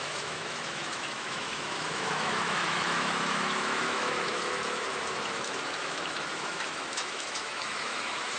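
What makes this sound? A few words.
frying oil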